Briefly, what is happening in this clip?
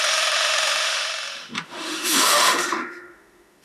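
Toaster oven being shut and set: two short clunks.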